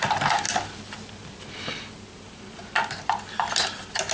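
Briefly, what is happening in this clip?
Small irregular clicks and taps of pliers working on wires and metal terminals inside an old Bakelite antenna-rotor box.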